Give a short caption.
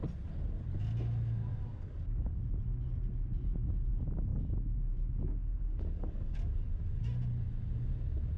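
Off-road truck's engine running at a low, steady crawl, with tires crunching and knocking over rocks and dirt, heard through a camera mounted low on the outside of the vehicle beside the wheel.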